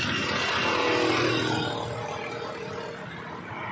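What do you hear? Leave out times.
Road traffic.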